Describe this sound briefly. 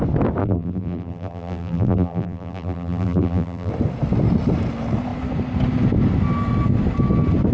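Thomas 175 skid steer's Kubota four-cylinder turbo diesel running as the machine drives and turns, its revs rising and falling.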